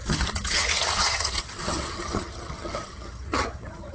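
A Panini Prizm basketball trading-card pack being torn open. A thump comes about a third of a second in, followed by crinkling and tearing of the wrapper, and there is a sharp click near the end.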